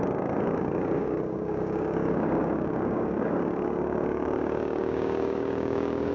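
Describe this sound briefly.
Go-kart engine under load, its pitch climbing and falling again and again as the kart accelerates out of corners and slows into them, over a steady rumble of tyres and wind.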